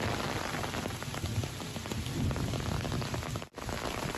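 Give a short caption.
Steady rain pattering on wet stone paving, a dense hiss of many small drop ticks.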